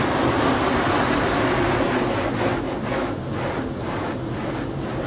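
Water jets from a WashTec SoftCare 2 Pro car wash gantry spraying over the car, heard from inside the cabin as a steady rushing hiss. The spray is heaviest at first and eases off after about two and a half seconds.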